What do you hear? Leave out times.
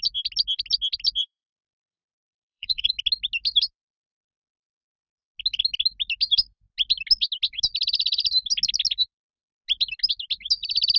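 European goldfinch singing.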